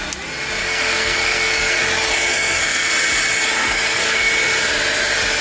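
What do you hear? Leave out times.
Bosch MFQ4030 electric hand mixer motor running with a steady whine.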